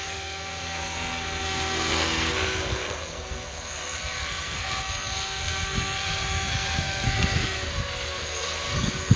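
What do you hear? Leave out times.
Trex 500 electric RC helicopter in an Airwolf scale body.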